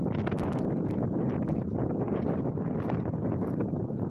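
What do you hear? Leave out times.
Wind buffeting a phone's microphone in a steady, loud rumble, with scattered light clicks throughout.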